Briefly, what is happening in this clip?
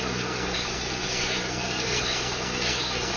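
A steady mechanical hum under a haze of noise.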